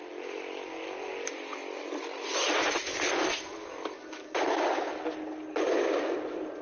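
Fireworks and firecrackers going off: a hissing burst lasting about a second some two and a half seconds in, then two sharp bangs a little over a second apart, each followed by a fading echo.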